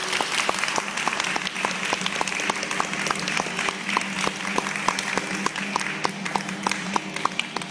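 A crowd of wedding guests applauding with dense, continuous clapping for the newly introduced couple.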